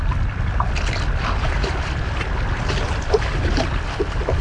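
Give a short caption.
Strong wind on the microphone as a steady low noise, with choppy waves splashing and slapping irregularly against the kayak's hull.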